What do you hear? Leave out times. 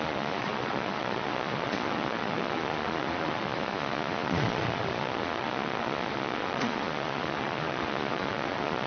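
Medicine ball slapping into the hands as it is pushed up and caught in form-shooting reps.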